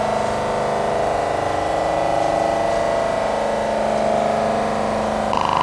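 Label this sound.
drone music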